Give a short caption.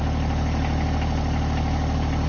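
John Deere 1025R compact tractor's three-cylinder diesel engine idling steadily.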